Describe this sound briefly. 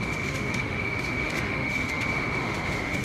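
Steady rushing background noise of an old outdoor recording, with a constant thin high whine and scattered faint clicks; no clear single event stands out.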